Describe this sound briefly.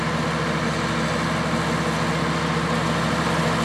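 White 185 tractor's Cummins 8.3-litre diesel running steadily under load, pulling a slinger manure spreader whose slinger is throwing manure.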